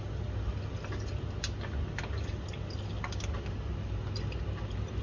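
Cream being squeezed from a small soft pack into a frying pan of tomatoes: faint scattered drips and light ticks, starting about a second in, over a low steady hum.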